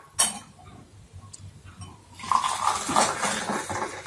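Boiling water poured from an electric kettle into a glass: a steady pouring splash that starts about halfway through, after a single short knock near the start.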